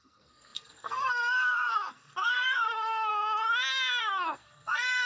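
Female cat in heat yowling while being mated: three long, loud wailing calls, each rising and then falling in pitch, starting about half a second in.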